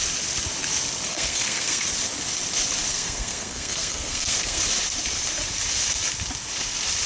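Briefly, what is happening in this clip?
Dry bamboo and leaf litter rustling and crackling as young Asian elephants forage through it with their trunks and feet, with many short irregular crackles over a steady high-pitched hiss.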